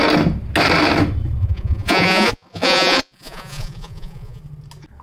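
Electric mixer grinder grinding ginger into paste, run in short pulses. It runs, stops about half a second in, then comes on in three short bursts of about half a second each, and a last fainter run dies away.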